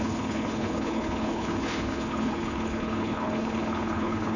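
10 HP cattle feed grinder running steadily, a continuous even mechanical hum as grain fed from the hopper goes through the grinder.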